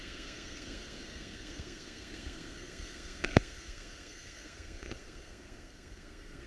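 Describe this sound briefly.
Surf breaking and washing up a pebble beach as a steady rush of water.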